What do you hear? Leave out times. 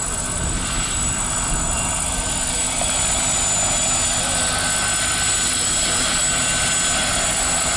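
Scale Lama RC helicopter coming in and setting down, its turbine sound module giving a steady high jet-turbine whine over the noise of the main rotor.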